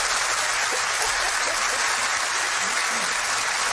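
Studio audience applauding steadily, cutting off suddenly at the very end.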